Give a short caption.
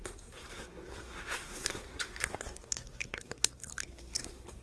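Close-miked mouth sounds.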